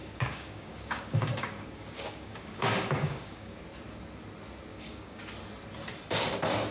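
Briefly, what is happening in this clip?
Scattered clinks and knocks of a spoon and ceramic bowl being handled on a stone countertop, with quiet gaps between them.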